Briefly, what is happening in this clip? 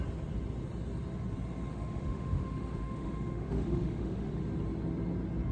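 Concrete pump truck running nearby, a steady low rumble with no break.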